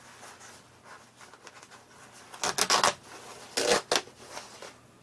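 A dull knife scraping and sawing at the sealed edge of a cloth package, with rustling of the fabric as it is worked open. A few short, louder rasping strokes come about two and a half seconds in and again about a second later.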